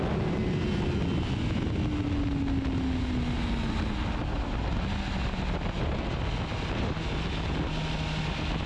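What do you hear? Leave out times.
BMW S1000RR inline-four engine heard onboard at speed with wind noise over it: the engine note holds a steady low pitch.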